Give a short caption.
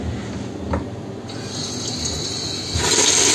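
Kitchen tap running, its stream splashing over a small stainless-steel teapot into the sink as the teapot is rinsed.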